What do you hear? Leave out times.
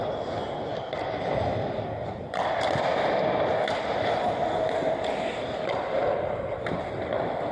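Ice skates scraping and carving on the rink ice during hockey play, with several sharp clacks of sticks and puck scattered through it.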